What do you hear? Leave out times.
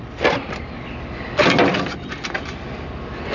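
Steel door runners (long metal tracks) clanking and rattling against the metal trailer and other scrap as they are loaded. It comes as several sharp metallic knocks.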